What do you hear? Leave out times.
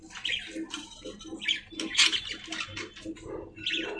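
Budgerigars chirping and chattering: many quick, irregular short calls.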